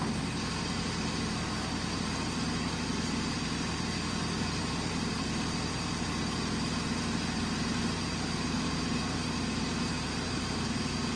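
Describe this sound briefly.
Gas engine on a portable ripping saw idling.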